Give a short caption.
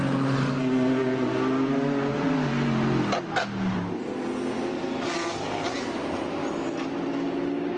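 Several race cars driving past one after another at racing speed. Their engine notes rise through the gears, breaking off at each upshift, and fall again as they lift or brake.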